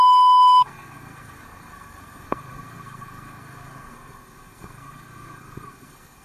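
A loud, steady test-tone beep lasting under a second, the sound of a colour-bars edit transition. Then the Yamaha R15 V3's 155 cc single-cylinder engine runs quietly at low speed as the bike rolls in, its low hum dropping away about six seconds in.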